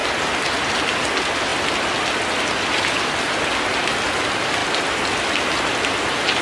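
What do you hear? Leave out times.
Gentle rain falling on a window: a steady hiss of rain with many scattered sharp drop taps.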